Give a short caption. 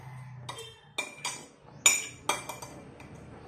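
Metal spoon clinking and scraping against a ceramic plate while eating.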